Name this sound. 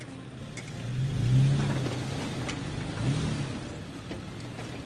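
SUV engine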